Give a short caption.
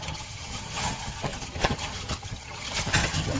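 Plastic shopping bag rustling and crinkling as items are pulled out of it.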